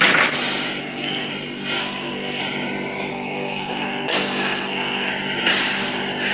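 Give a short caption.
A quick run of about six sharp knocks, like hammer blows on metal, over a steady hiss.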